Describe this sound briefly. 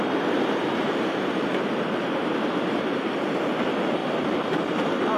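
Steady rush of wind and road noise from a motorcycle riding at highway speed, heard from the rider's camera.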